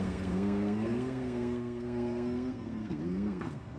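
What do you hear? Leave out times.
Race truck's engine running hard.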